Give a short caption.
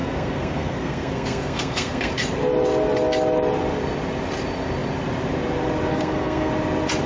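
Steady rumble of an idling train at the platform, with sharp metal clanks as the brake hose couplings between locomotive and coach are handled.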